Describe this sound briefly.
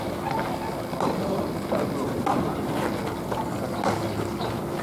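Baseball practice.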